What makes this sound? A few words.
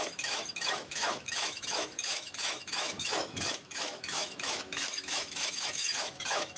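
hand tool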